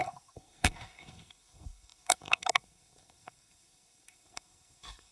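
Irregular clicks, knocks and watery squelches of a diver moving and handling gear in the water. The strongest knocks come about half a second and half a second in, with a quick cluster of clicks around two and a half seconds in.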